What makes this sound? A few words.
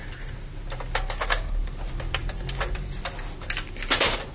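toy gun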